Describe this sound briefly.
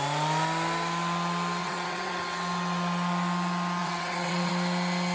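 Ryobi RS-115 electric sander switched on.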